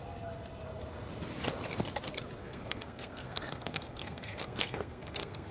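Paracord being wrapped and pulled around a tree trunk while tying off a ridge line with a trucker's hitch: irregular rustling, scraping and small sharp clicks, beginning about one and a half seconds in.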